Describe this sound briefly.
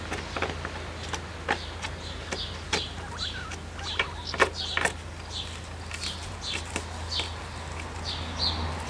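A pointed tool scratching and tapping lines into a weathered wooden cable-reel top, in short, irregular strokes over a low steady hum.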